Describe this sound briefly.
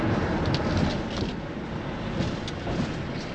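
A car driving, with steady engine and road noise.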